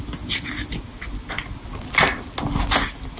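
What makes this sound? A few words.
page turn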